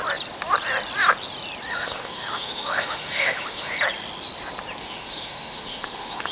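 Small birds calling and singing: a continuous chatter of short, high chirps and twittering whistles, with a flurry of sharper down-slurred calls in the first few seconds.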